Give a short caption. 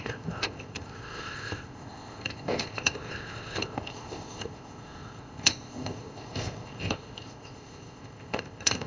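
Socket ratchet wrench clicking and steel tools clinking against the hydraulic fittings of a tractor's top link cylinder, in scattered sharp clicks and ticks.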